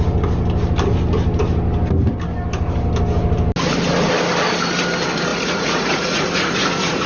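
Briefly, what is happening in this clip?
Water spraying from a handheld showerhead into a bathtub, rinsing it out in two stretches with a pause between, over a steady low hum. One sharp knock sounds during the pause.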